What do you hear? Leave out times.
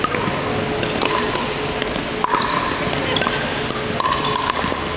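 Pickleball doubles rally: paddles popping against a plastic ball at irregular intervals, with short high squeaks from shoes on the hardwood court and sharp hits from play on neighbouring courts.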